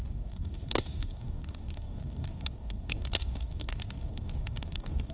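Wood bonfire crackling: irregular sharp pops and snaps over a low steady rumble, with one loud pop about half a second in.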